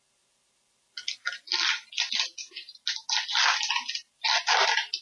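A trading-card pack's wrapper crinkling and tearing as it is opened, in irregular crackly bursts starting about a second in.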